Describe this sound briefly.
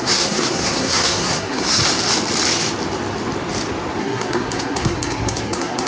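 Clear plastic packaging crinkling and rustling in the hands as wind-up chick toys are unwrapped, over a steady low hum.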